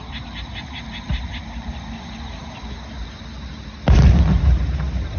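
Aerial firework shell bursting overhead: one sudden loud boom about three and a half seconds in, followed by a low rumble that dies away over the next second and a half.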